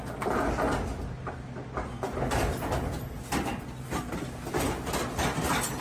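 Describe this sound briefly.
Clatter and knocking of a wire folding shopping cart and boxes being pulled out of a packed storage unit, with plastic bags rustling: a run of short, sharp knocks and rattles.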